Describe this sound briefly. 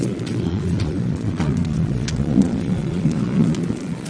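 Strong wind buffeting the microphone with a continuous gusting low rumble, dotted with scattered sharp ticks.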